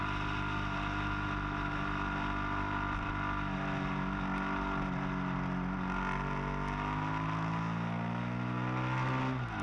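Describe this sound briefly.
Motorcycle engine heard from the rider's position at speed.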